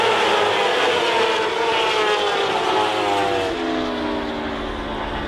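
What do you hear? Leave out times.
Several racing motorcycle engines running hard as a pack goes past, their notes overlapping.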